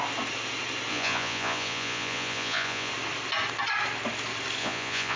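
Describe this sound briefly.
Suzuki Swift steering rack being handled and set onto the car's steel front subframe: a series of light metal clicks and knocks.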